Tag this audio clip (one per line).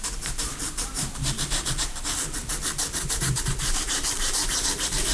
drawing
pen
writing